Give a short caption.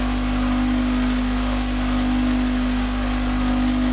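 Bench grinder wheel grinding the steel of an old, rusted and battered axe head, a steady high-pitched grinding whine as the folded-over edge is ground back.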